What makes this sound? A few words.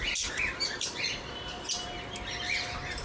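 budgerigar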